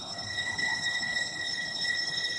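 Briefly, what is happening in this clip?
JR Central 211 series electric train braking to a halt at a platform, its brakes squealing in several high steady tones.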